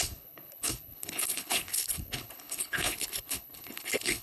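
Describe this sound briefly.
Glossy slime being worked by hand, with a steady stream of irregular sticky clicks and pops as it is pressed, folded and pulled apart.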